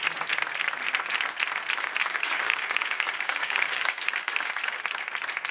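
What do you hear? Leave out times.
An audience and the performers on stage applauding: dense, steady clapping that keeps an even level throughout.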